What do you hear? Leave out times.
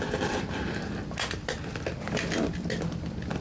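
Parcel being unpacked by hand: a cardboard box knocked and handled, with packing material crinkling and rustling through many small clicks.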